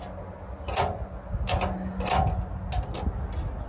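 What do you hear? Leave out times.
Four sharp metallic clanks, each with a brief ring, from the thin stainless-steel sheet of a homemade wood stove being handled. A low rumble runs underneath.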